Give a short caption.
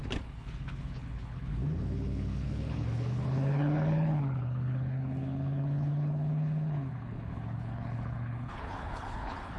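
GMC Sierra's 5.3-litre V8 through a Carven TR muffler, accelerating away down the street.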